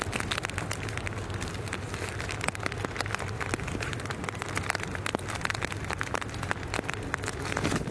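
Rain pattering close to the microphone as many irregular sharp drop ticks, over a steady low drone from a passing motor boat's engine.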